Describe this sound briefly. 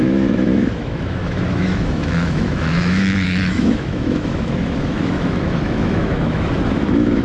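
Off-road motorcycle engine heard close up from onboard the bike, running hard with the pitch rising and falling constantly as the throttle is worked over a rocky trail.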